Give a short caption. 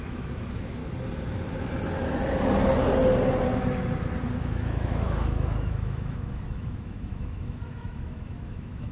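Road traffic going past.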